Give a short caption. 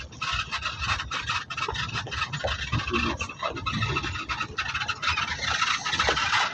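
Open safari jeep moving along a rough forest track: steady scratchy rattling over an uneven low rumble.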